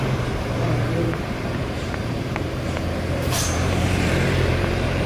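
Mitsubishi Fuso truck's diesel engine running steadily as the truck rolls downhill, with a short hiss about three and a half seconds in.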